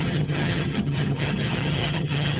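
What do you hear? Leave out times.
Motor scooter engine running steadily while riding along the street, with wind rushing over the microphone.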